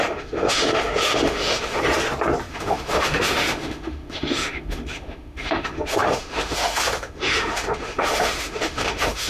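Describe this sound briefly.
Pages of a large LP-sized paper booklet being turned and handled: repeated rustles and crackles of paper that stop and start.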